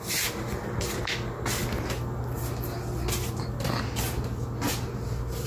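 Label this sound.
footsteps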